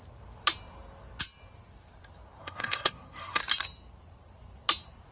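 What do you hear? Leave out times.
Dry-firing an AR-15 fitted with an Elf Tactical PCC trigger with a heavy hammer: the charging handle is racked to reset the hammer and the trigger is pulled. This gives a series of about eight sharp metallic clicks and clacks, spaced unevenly.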